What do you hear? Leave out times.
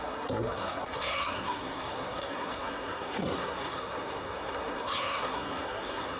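Laying hens clucking, with two brief runs of rapid repeated clucks. Two heavy thumps.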